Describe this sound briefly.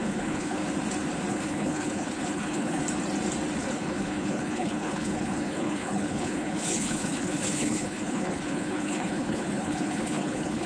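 A steady kitchen hum, with a fan-like drone and a low tone, over a pan of chicken-wing and potato curry simmering, with a few faint pops and clicks.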